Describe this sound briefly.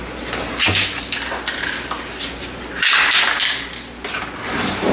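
Aerosol spray-paint cans hissing in many short bursts.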